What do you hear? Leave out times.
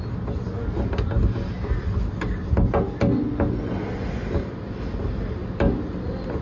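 Irregular knocks and clunks of hand work on kitchen-sink plumbing, about ten in all.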